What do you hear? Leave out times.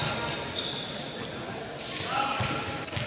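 A youth basketball game in a gym: a ball bouncing on the hardwood floor, voices of players and spectators echoing in the hall, and several short high-pitched sneaker squeaks.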